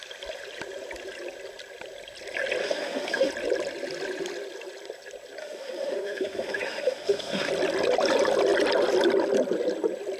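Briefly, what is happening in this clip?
Water moving around a camera held underwater, swelling and fading in waves.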